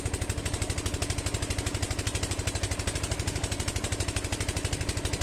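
Tubewell pump engine running with a fast, even chugging beat, over the steady rush of water gushing from the outlet pipe into the tank.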